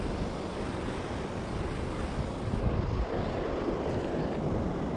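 Steady rushing noise of wind and moving river water, with no distinct events.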